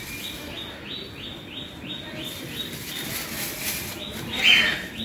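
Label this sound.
bird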